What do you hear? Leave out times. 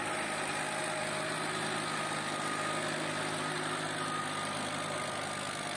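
Tractor engine running steadily under load while pulling a rotary tiller through the soil.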